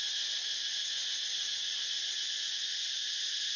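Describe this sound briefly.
Steady, high-pitched insect chorus droning without a break.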